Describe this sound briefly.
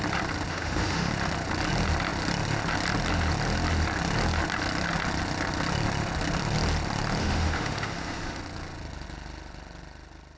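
The engine of a Great Planes Slow Poke RC model airplane, picked up by a camera mounted on the plane and mixed with heavy vibration noise.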